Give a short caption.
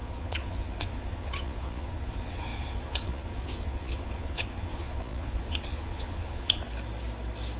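Close-up chewing of a bite of pizza: wet mouth clicks and smacks at irregular intervals, over a steady low hum.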